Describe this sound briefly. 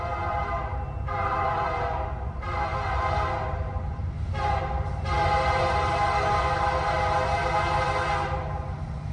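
Diesel freight locomotive horn sounding a series of blasts over a low rumble as the train approaches.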